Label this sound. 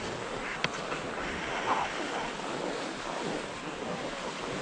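skis on snow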